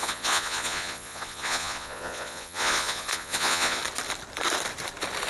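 Footsteps crunching through dry fallen leaves, one step about every half second to a second, with one sharp click about three seconds in.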